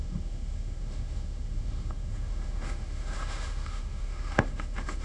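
Hand-fitting of a charge-pump cover into a Danfoss Series 90 hydraulic pump housing: faint metal scraping and rustling, then a single sharp click about four and a half seconds in as the part locks into place, over a low steady hum.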